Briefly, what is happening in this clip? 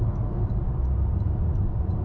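Cabin noise inside a 2024 Toyota Corolla.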